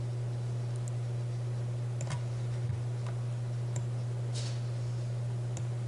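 A handful of sharp, isolated computer-mouse clicks, the loudest about two and a half seconds in, over a steady low hum.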